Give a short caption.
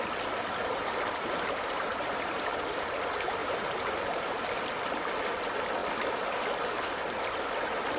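Shallow forest stream running over pebbles and stones: a steady babble of rushing water with many small splashes and gurgles in the ripples.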